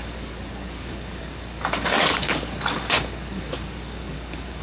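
Cat's Meow toy's motorized wand sweeping under its nylon cover: a short burst of fabric rustling about two seconds in, then a sharp click about a second later.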